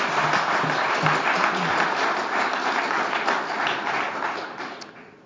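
Audience applauding, many hands clapping at once, fading out about four and a half seconds in.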